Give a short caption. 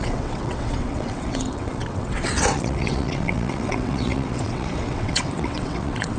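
Close-miked eating.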